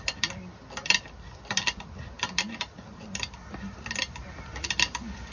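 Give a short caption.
Water pump pliers tightening a nut on a ceramic toilet cistern's brass fixing bolt: irregular light metallic clicks and ticks.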